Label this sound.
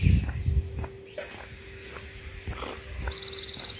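footsteps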